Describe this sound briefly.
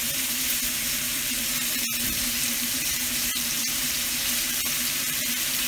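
Venison steaks and melting butter sizzling in a hot cast iron pan: a steady dense hiss with small pops. The butter foams as it hits the oil, which is near its smoke point. A steady low hum runs underneath.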